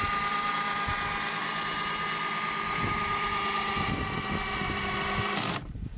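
Cordless drill serving as the motor of a homemade electric helm steering, running with a steady whine as it swings the outboard motor round, cutting off about five and a half seconds in.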